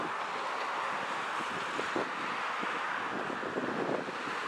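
Wind buffeting the microphone in short gusts over a steady rushing noise.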